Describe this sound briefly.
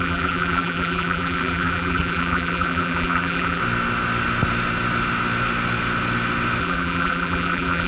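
Trane gas pack packaged unit running steadily in cooling mode: the condenser fan and compressor give an even, unchanging machine hum and whoosh.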